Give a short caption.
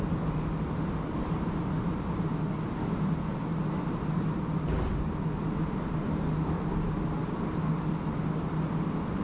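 Steady hum and rumble inside a Montreal Metro AZUR rubber-tyred train car.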